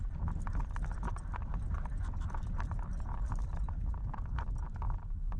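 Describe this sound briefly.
Steady road and engine noise inside a moving car, a low rumble with many small clicks and knocks running through it.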